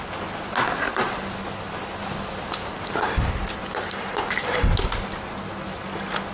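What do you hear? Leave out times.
Handling noises at a workbench: scattered light clicks and clinks from a metal airbrush and a plastic squeeze bottle.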